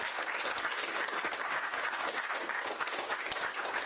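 Audience applauding: loud, dense clapping from a roomful of people, without a break.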